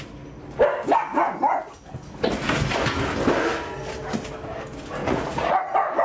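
Dogs barking and whining in short bursts, with a cluster of calls about half a second in and another in the last few seconds.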